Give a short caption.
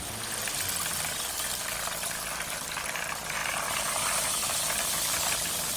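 Plastic wheels of a toy dump truck rolling and rattling over a rough concrete floor as it is pushed by hand, a steady gritty rolling noise.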